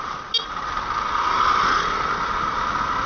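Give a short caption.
Steady road traffic noise.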